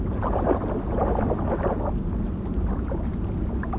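Underwater ambience on a nature documentary soundtrack: a steady low rumble with irregular swishing swells on top.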